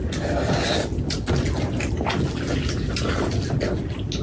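Wet squishing and smacking as hands mash and mix rice into egg curry on steel plates, with many short clicks of chewing and lip smacks.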